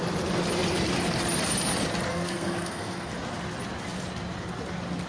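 Vehicle engine hum with road noise, steady and low, swelling a little between a half and one and a half seconds in.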